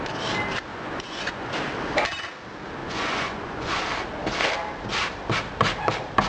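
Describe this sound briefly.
Metal mould box and a steel scraper working through green foundry sand on a board.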